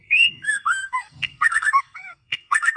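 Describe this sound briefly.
A young white-rumped shama, just out of its spotted juvenile plumage, sings in loud bursts. A run of quick sharp notes comes first. After a pause a longer phrase follows.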